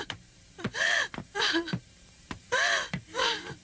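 A woman's voice gasping and moaning: high-pitched arching cries that come in pairs, with short pauses between them.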